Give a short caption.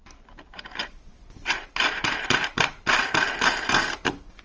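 Hand-tool workshop sounds.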